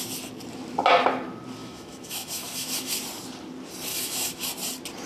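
Hands rubbing dry spice rub into raw pork spare ribs: soft, faint rubbing and patting of meat and seasoning. One brief louder sound a little over half a second in.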